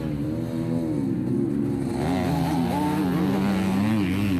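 Dirt bikes racing on a dirt track, two or more engines at once revving up and down under the throttle, climbing higher about halfway through.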